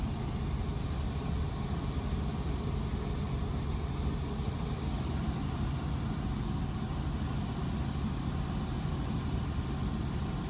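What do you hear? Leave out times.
Steady drone of a small aircraft in flight, heard from inside the cabin: a constant low engine hum with a rushing noise above it.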